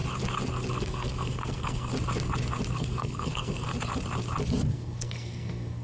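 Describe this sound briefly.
Dried culinary lavender buds being ground in a mortar with a pestle: quick repeated crunching and scraping strokes.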